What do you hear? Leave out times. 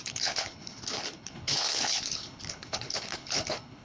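Clear plastic packaging crinkling as it is handled, in irregular bursts with short pauses between.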